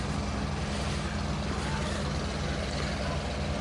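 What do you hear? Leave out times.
A vehicle engine idling steadily: a constant low hum over the general hiss of a snow-jammed street.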